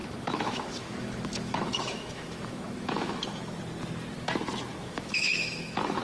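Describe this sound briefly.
Tennis rally on a hard court.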